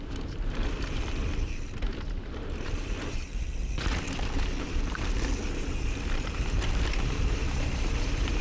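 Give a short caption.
Mountain bike ridden fast down a dirt trail.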